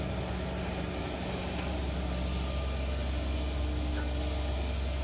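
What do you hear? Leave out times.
Kobelco hydraulic excavator's diesel engine running steadily as it digs and swings.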